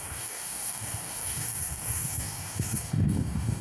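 A lit smoke ball hissing as it catches and starts pouring out orange smoke, the hiss building near the end. Wind rumbles on the microphone underneath.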